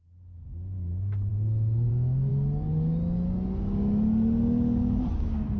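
Toyota Chaser's 1JZ-GTE turbocharged inline-six accelerating, heard from inside the cabin: the engine note fades in and climbs steadily in pitch for about five seconds, then falls away near the end.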